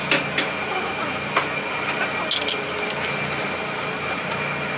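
Light clicks and clinks of a brake lining pad being handled and pressed onto a steel truck brake shoe: a quick run of taps that stops within the first second, then a few scattered clicks, the sharpest pair about two and a half seconds in. A steady machine hum with a constant high whine runs underneath.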